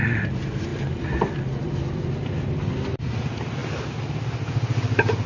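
A motor vehicle's engine idling nearby, a steady low hum with a fast, even pulse.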